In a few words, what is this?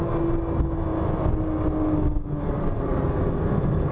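car engine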